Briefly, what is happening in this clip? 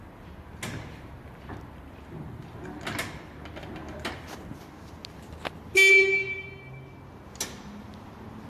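Horn of a battery-powered stacker sounding one short beep, the loudest sound here. Sharp clicks and knocks from the machine being handled come throughout.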